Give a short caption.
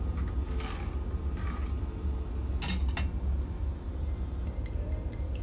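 Metal ladle scraping and clinking against a small metal bowl and a metal pot of broth, in irregular taps and scrapes.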